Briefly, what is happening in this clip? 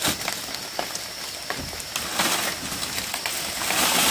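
Dry palm-leaf thatch rustling and crackling as it is pulled off a roof frame and handled, in irregular clusters of crackles.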